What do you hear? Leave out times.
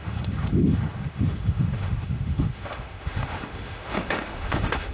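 A palomino Morgan horse's hooves thudding on soft sand as he moves around the pen in an uneven, dull clip-clop.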